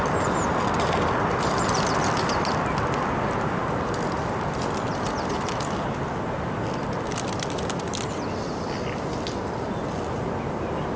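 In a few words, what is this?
bird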